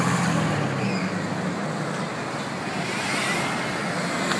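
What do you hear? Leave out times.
Street traffic noise.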